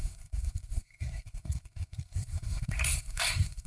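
Harbor Breeze ceiling fan running, its metal parts creaking and ticking irregularly over a low, uneven rumble. A short hissing sound comes about three seconds in.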